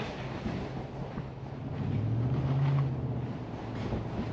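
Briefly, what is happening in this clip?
Ram 1500 pickup truck driving on a gravel road: a steady engine drone over tyre and road noise.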